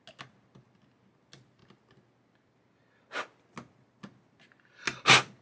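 Scattered small plastic clicks and taps as a bottle of liquid cement and its brush cap are handled. Near the end comes one louder, sharper clack as the bottle is set back into its plastic holder.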